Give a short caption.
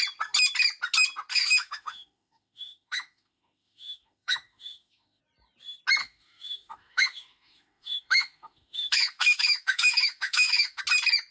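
A grey francolin pair calling: bursts of loud, rapidly repeated harsh notes.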